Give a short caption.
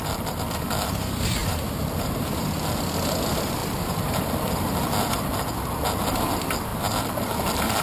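Wind rushing over a handlebar-mounted GoPro Hero 2 on a moving bicycle, with a steady low rumble from the tyres and road.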